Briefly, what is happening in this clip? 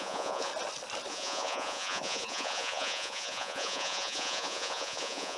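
African elephants drinking and wading at a waterhole: irregular splashing and trickling water with small knocks, swelling and fading.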